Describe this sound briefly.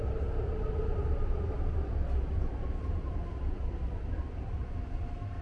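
Heard from inside a moving BART train car: a steady low rumble of wheels on the track.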